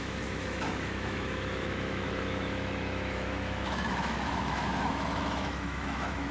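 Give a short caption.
Diesel engine of heavy construction machinery running steadily. After a cut, a Caterpillar 320D hydraulic excavator's engine runs under repeated knocks and crashes of concrete breaking and rubble falling as it demolishes a building.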